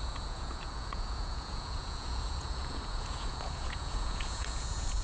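Crickets chirring in a steady high-pitched chorus over a low rumble, with faint ticks and one sharp click about four and a half seconds in.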